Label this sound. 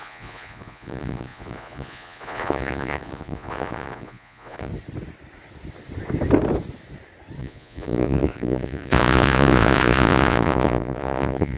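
wind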